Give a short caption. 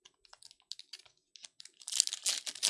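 Foil wrapper of a 2024 Bowman Chrome baseball card pack being torn open and crinkled by hand: a few light clicks.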